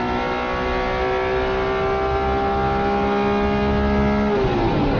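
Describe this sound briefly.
BMW M1 race car's straight-six engine under hard load, heard inside the cockpit at racing speed. Its pitch climbs in long runs through the gears.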